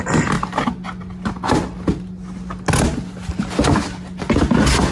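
Cardboard mailer box being handled and pried open with one hand: cardboard scraping and rubbing, with several sharp knocks and taps of the lid, under a steady low hum.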